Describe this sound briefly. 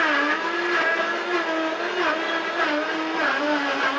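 Vitamix A3500 blender starting up and running on its highest speed, puréeing whole apple pieces into applesauce with the tamper pushing them down: a loud, steady motor whine whose pitch rises as it starts and wavers under load.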